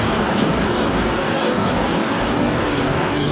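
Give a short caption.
A van driving along a road.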